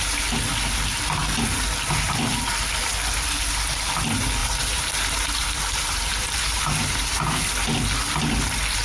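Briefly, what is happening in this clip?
Chicken pieces sizzling steadily in teriyaki sauce in a nonstick frying pan, while a wooden spatula stirs and turns them with scattered light knocks and scrapes against the pan.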